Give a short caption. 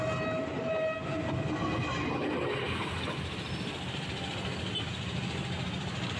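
Philippine National Railways passenger coaches rolling past close by, wheels rumbling and clattering over the rails.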